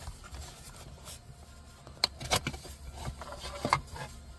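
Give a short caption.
Plastic clicking, tapping and scraping as a plastic trim tool pries the plastic cover off behind a Ram 3500's rear-view mirror, with scattered sharp clicks.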